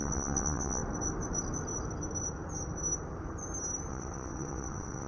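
1948 PCC streetcar rolling slowly past at close range, its wheels rumbling on the rails, the rumble slowly fading. A steady high-pitched whine runs above it.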